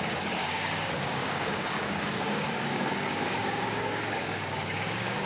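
Off-road 4x4's engine running under throttle, its pitch held fairly steady.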